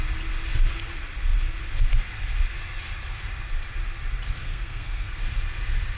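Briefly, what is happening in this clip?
Heavy wind rumble on the microphone of a camera moving along a road, over road hiss.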